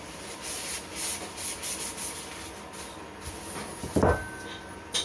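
Paper towel rubbing over the steel barrel of a .45 caliber black powder pistol, faint and even, then a single sharp knock about four seconds in as the barrel is set down on the wooden bench, with a brief ring after it.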